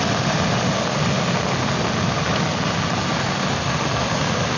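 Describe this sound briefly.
Steady downpour of rain, mixed with the rush of floodwater churning through a concrete drainage channel.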